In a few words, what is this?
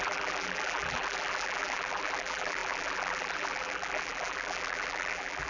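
audience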